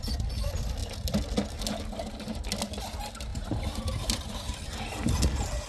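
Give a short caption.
Chickens clucking faintly in short scattered calls over a steady low rumble.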